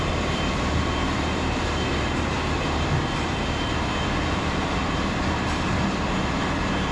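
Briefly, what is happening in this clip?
Ice plant machinery running steadily.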